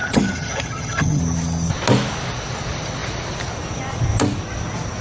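Three sharp knocks about two seconds apart: tosses landing on a wooden cornhole board.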